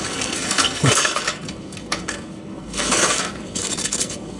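Clinking and clattering of small hard objects being handled, a series of sharp knocks and clicks over a steady background hum.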